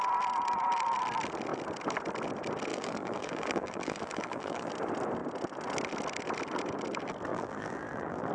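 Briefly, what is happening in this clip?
Electric mountain bike with a Bosch Performance mid-drive motor riding through snow.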